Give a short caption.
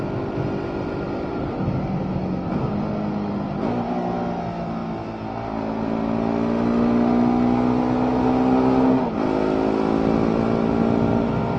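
BMW G 310 R's single-cylinder engine, stock Euro 5 exhaust, heard onboard while riding.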